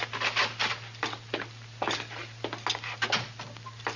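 Radio-drama footsteps of two men walking in, a string of short, irregular steps a few a second, over a steady low hum.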